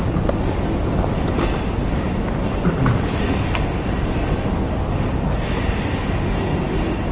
Berlin: Vermessungspunkt Friedel- / Pflügerstraße - Klangvermessung Kreuzkölln ::: 03.06.2011 ::: 02:07
Berlin, Germany, 3 June 2011